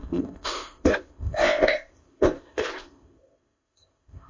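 A person's voice in short, abrupt bursts, with a pause about three seconds in.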